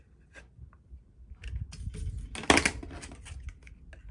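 Cardstock rustling and crackling as it is handled and lined up in a 1-inch circle punch, with a few light ticks, and one sharp crackle a little under three seconds in.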